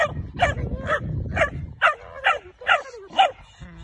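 A dog barking in a quick, regular series of short yappy barks, about two a second, eight in all, stopping near the end. It is a hunting dog barking at a tegu lizard it has found in the grass.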